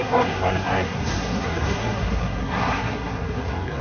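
Road traffic under a covered pickup roadway: a steady low rumble of idling and slow-moving cars, with background voices in the first second. A short car horn toot sounds about three seconds in.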